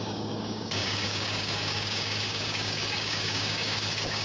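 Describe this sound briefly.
Mahindra 475 tractor running steadily under load, driving a belt-and-pulley kutti machine that cuts dry crop stalks, with a constant low hum and a clatter of machinery.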